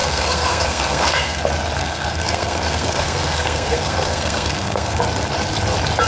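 Thick tomato-paste sauce sizzling in a frying pan on the heat while it is stirred with a spoon, with a few light clicks of the spoon against the pan.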